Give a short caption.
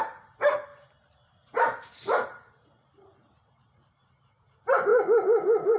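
A dog barking.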